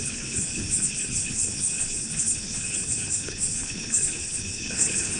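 Crickets chirping in short high pulses about twice a second, over a steady high insect trill.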